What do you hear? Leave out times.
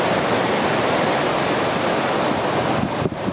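Steady rush of sea waves and wind, with no engine or voice standing out.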